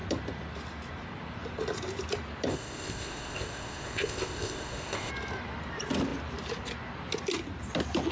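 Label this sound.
glass carafe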